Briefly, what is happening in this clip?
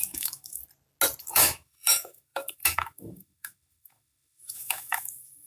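A steel spoon stirring chicken in a thick yogurt-and-spice marinade in a glass bowl: irregular clinks and taps of the spoon against the glass.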